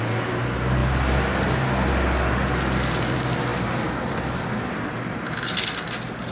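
Shirt sleeve brushing close to the microphone, rustling over a low hum, then a few quick clicks about five and a half seconds in.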